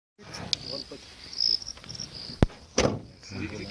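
Crickets chirping in a high, steady trill. A single sharp click comes about two and a half seconds in, and a short noisy burst follows just after it.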